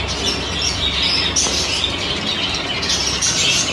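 Small birds chirping continually in a busy, overlapping chorus, over a steady low hum.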